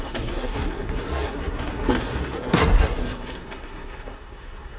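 Lawnmower being wheeled off the back of a van: irregular rattling and knocking, with a heavy thud about two and a half seconds in, then quieter.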